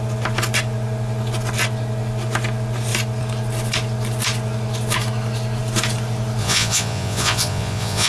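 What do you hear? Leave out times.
Kitchen knife chopping on a cutting board.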